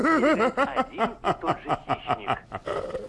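Hearty laughter: a quick run of short 'ha-ha' pulses that fades toward the end.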